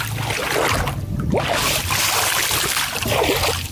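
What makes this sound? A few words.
water splash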